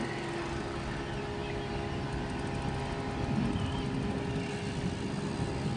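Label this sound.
boat motor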